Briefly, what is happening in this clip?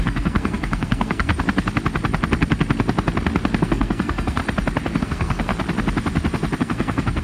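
Rotor noise from a rotorcraft.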